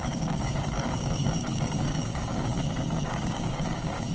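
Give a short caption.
Handheld jet-flame torch burning with a steady rushing hiss.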